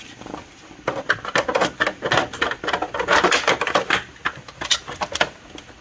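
A quick, irregular run of small plastic clicks and rattles from hands handling the computer hardware, thickest in the middle and dying away near the end.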